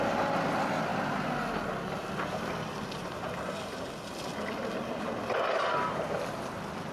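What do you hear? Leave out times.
Cat 2C5000 propane forklift's engine running as it drives, its revs rising and falling.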